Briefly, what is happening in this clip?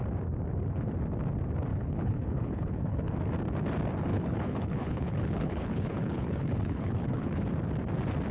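Loud, steady wind buffeting the microphone while riding in the open bed of a moving pickup truck, with road and truck noise underneath.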